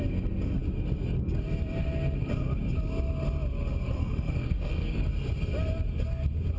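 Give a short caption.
Subaru WRX's turbocharged flat-four engine heard from inside the cabin, revving up and falling back again and again as the car is driven hard through slides, over a steady low rumble from the drivetrain and tyres.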